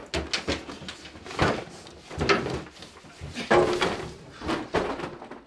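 A cardboard box being pulled open and rummaged through: a run of irregular knocks, thumps and rustles that stops about five and a half seconds in.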